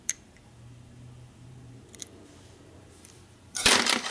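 Metal roller lifters and small engine parts handled on a steel workbench: a couple of small clicks near the start, then a short, loud rattle of parts nearly four seconds in.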